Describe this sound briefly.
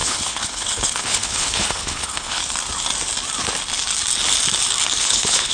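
A twig fire crackling in a Firebox stove: a steady hiss with many sharp crackles and pops.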